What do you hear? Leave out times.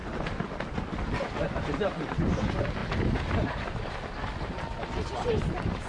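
Runners' feet pounding on tarmac in a running pack under a steady rumble of movement noise, with indistinct voices throughout.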